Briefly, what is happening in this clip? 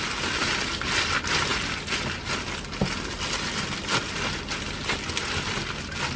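Disposable plastic gloves crinkling and rustling as hands press rice onto a sheet of gim and roll gimbap on a wooden cutting board, with small taps throughout.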